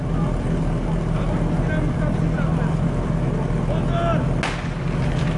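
Portable fire pump's engine running steadily with a low, even drone. A single sharp crack comes a little before the end.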